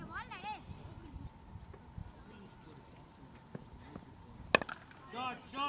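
A single sharp crack of a hard cricket ball striking something, about three-quarters of the way through, followed by players shouting calls.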